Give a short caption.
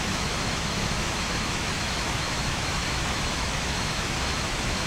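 Steady hiss and hum of a city at night.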